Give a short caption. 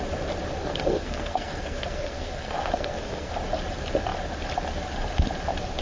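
Underwater ambience picked up by a speargun-mounted camera: faint scattered crackling and ticking over a faint steady hum.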